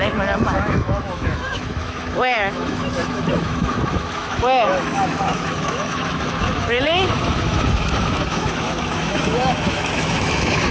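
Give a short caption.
Outdoor crowd ambience with wind buffeting the microphone and a faint steady low drone.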